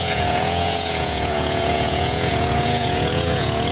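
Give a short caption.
Backpack brush cutter engine running at high revs while its blade cuts tall grass.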